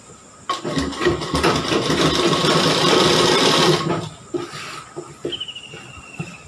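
Sewing machine running in one burst of about three seconds, stitching a seam, then stopping; a few short knocks follow as the machine and cloth are handled.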